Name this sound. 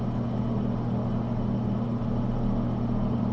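hum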